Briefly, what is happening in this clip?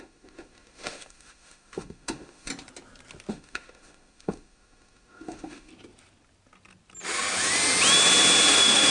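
A few faint taps and clicks of handling.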